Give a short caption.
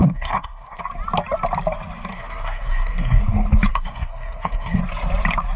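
Water sloshing and splashing around a half-submerged camera, with many short sharp splashes and clicks as a crowd of large fish churn at the surface.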